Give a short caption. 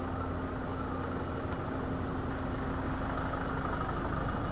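An engine running steadily with a low hum.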